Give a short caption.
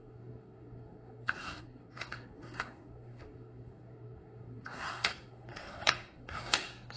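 Handling noises: a small model building being picked up, turned and set down on a metal work sheet, giving light scrapes, rubs and taps at irregular intervals.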